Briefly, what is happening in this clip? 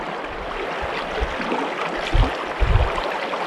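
Steady rushing of river water, with occasional gusts of wind thumping on the microphone.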